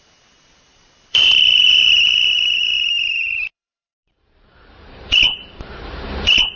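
A drill whistle blown as a signal: one long steady blast of about two seconds, then two short sharp blasts about a second apart.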